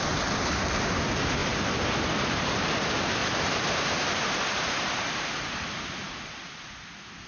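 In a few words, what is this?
ocean waves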